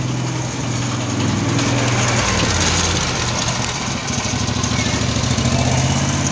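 Minneapolis-Moline GB tractor's engine idling steadily with a low, even chug, heard up close.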